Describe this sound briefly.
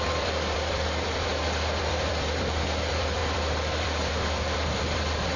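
Engine of the lifting machine running steadily while it holds a concrete septic tank suspended on its hook.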